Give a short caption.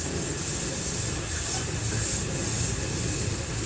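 JR West 207 series 1000-subseries electric commuter train running, heard from inside the passenger car.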